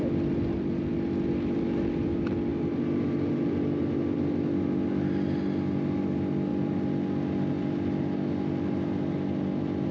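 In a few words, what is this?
outboard motor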